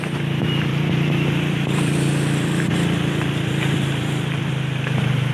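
A small engine running at a steady speed, a low even hum, with scattered footsteps on a dirt path.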